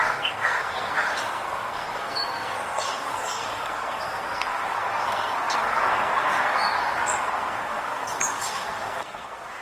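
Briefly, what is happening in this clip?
Sparrows chirping in short, high notes throughout.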